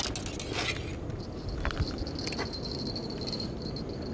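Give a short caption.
Spinning rod and reel being handled.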